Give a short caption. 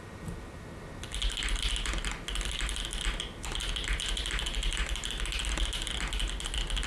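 Fast two-handed typing on a custom mechanical keyboard (KFE CE, top-mounted polycarbonate plate) with lubed C3 Equalz Banana Split linear switches and GMK keycaps. A few separate key presses come first.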